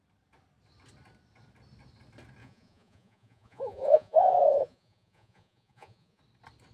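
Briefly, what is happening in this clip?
Spotted dove (tekukur) cooing.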